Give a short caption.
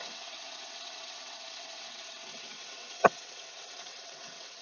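Hot cooking oil sizzling steadily in a frying pan.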